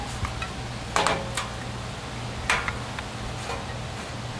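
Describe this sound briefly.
Plastic cups handled and set down on a wooden table: a few short knocks and clatters over a steady low hum.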